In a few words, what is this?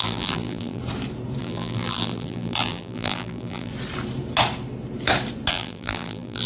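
fork in bowl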